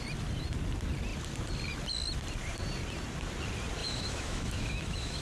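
Night-time beach ambience: a steady low rumble with short, high, wavering chirps scattered irregularly through it and a few faint clicks.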